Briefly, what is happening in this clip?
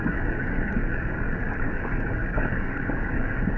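Rain falling on the surface of a swimming pool: a steady patter of drops on water, with many small faint drip ticks.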